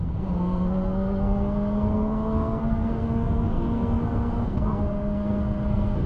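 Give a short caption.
2021 Kawasaki ZX-10R's inline-four engine running at steady cruising revs, with constant wind rush underneath and small shifts in pitch.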